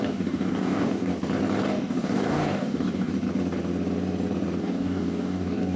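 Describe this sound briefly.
KTM LC8 V-twin engine running during its first start and live tuning.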